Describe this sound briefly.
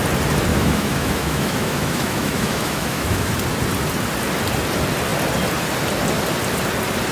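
Thunderstorm: steady rain with several low rolls of thunder.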